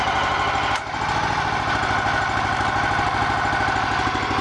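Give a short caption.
The Honda gas engine of a BCS 770 Hydro walk-behind tractor running steadily.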